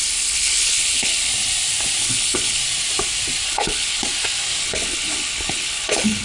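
Grated coconut being stirred in a hot metal pan: a steady hiss, with the wooden spoon and silicone spatula clicking and knocking against the pan about seven times, loudest a little under three and a half seconds in.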